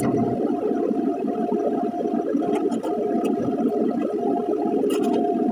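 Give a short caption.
Heat gun's fan running steadily with a thin, constant whine, under scattered light clicks and rustles of vinyl wrap film being handled.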